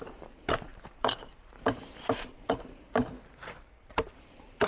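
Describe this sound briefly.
Shovel chopping and stabbing through cement being mixed by hand.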